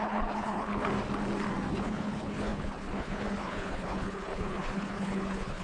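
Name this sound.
race car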